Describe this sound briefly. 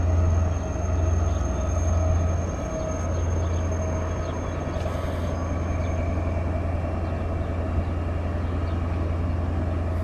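SNCF CC 72000-class diesel locomotive approaching with its coaches, its diesel engine droning steadily and growing louder as it nears.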